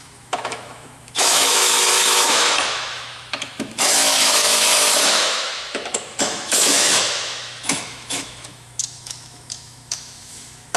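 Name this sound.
impact wrench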